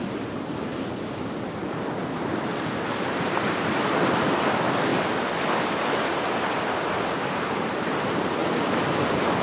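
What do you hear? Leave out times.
Ocean surf.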